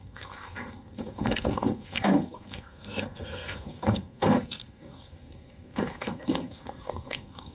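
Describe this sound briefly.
A man chewing a mouthful of sticky rice close to the microphone, with scattered short wet smacks and clicks.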